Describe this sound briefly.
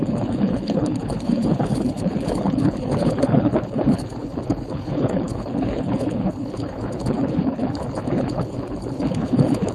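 Steady rattle and rumble of a road bike climbing slowly over rough asphalt, picked up by a camera mounted on the handlebars: tyre noise on the coarse surface and the bike and mount shaking.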